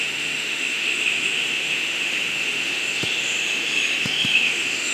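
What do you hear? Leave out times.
Forest songbirds calling and singing on all sides: a steady mix of high chirps and trills, with louder phrases several times.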